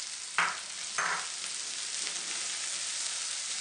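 Chopped onions and garlic sizzling in hot oil in a kadhai, with a steady high hiss, while a silicone spatula stirs them. Two short, louder scrapes of the spatula against the pan come about half a second in, roughly half a second apart.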